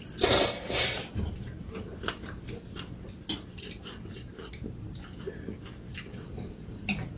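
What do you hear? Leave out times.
Kimchi bibim noodles being eaten.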